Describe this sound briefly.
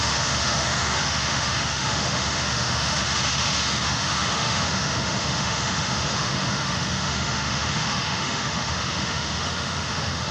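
Loaded coal train: the steady rumble of loaded hopper cars rolling past.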